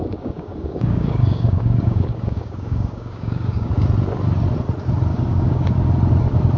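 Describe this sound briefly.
Motorcycle engine running steadily while riding, heard from the pillion seat, with wind noise on the microphone.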